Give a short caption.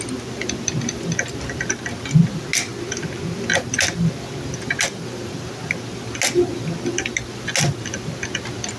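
Small screwdriver turning a screw in a plastic Plarail toy-train chassis.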